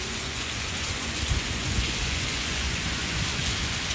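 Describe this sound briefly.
Heavy rain falling steadily on a brick patio and potted plants.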